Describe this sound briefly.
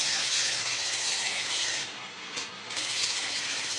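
Diesel generator engine running steadily.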